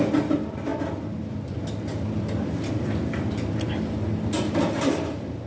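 Steady low hum of restaurant room noise, with a few short clicks and clatters scattered through it.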